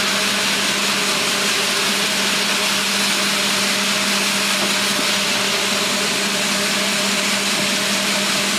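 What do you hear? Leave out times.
Concrete mixer truck running steadily, a constant engine and drum hum with one steady low tone, as it discharges down its chute.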